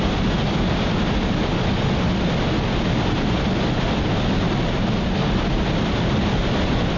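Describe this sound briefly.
A vehicle engine idling with a low steady hum.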